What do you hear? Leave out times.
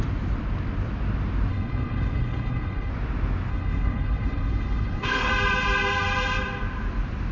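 Steady low rumble of road traffic.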